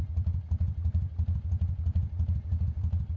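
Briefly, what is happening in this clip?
Harley-Davidson Heritage Softail's air-cooled V-twin idling steadily with a fast, pulsing exhaust beat.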